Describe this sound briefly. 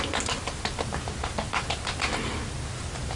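Hands patting toner into the skin of the face.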